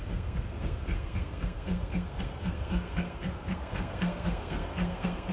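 Disneyland Railroad steam locomotive E.P. Ripley, a 4-4-0, chuffing steadily under way at about three exhaust beats a second with a hiss of steam, heard from an open car coupled right behind it, over the rumble of the train running on the track.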